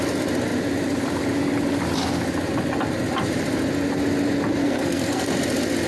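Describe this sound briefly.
Heavy diesel engines running steadily: the excavator working and the truck idling. A few short knocks come as the excavator bucket tips iron ore into the steel trailer.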